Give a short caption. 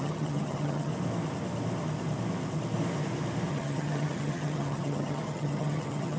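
Siruba industrial overlock sewing machine with a roller puller running steadily at speed while stitching piping cord: a continuous, even mechanical whir.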